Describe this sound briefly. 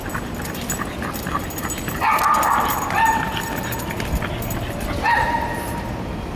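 A dog giving short, high barks at irregular intervals, about nine in all.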